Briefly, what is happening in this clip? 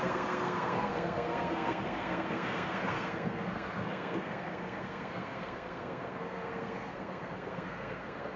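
Steady motor-vehicle road noise, a rushing hum with engine and tyre tones that slide slowly down in pitch a few times, as vehicles drive or pass.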